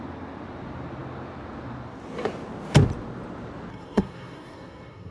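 Rear seatback of a 2014 Jeep Grand Cherokee SRT being lifted back upright and latching: a few sharp clunks and knocks, the loudest about two and a half seconds in, over a low steady hum.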